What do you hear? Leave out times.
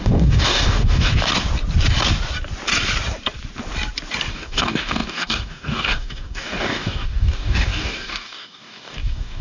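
Boots crunching through deep snow in uneven steps, mixed with knocks and rustles of gear being handled.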